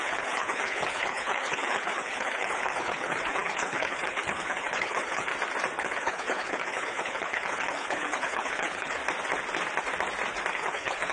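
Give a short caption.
Audience applauding steadily: a dense, even patter of many hands clapping, holding at the same level throughout.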